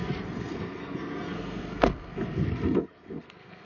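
Handling noise from a handheld camera being moved: rustling and rumble, with a sharp click about two seconds in and a few knocks after it. The sound drops off suddenly about three seconds in.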